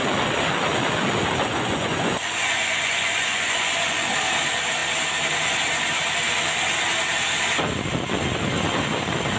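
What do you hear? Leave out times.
Sawmill band saw running and ripping a large slab of red meranti into boards: a loud, steady noise of motor and blade in the wood. The sound switches abruptly several times between a fuller, deeper noise and a thinner, higher hiss.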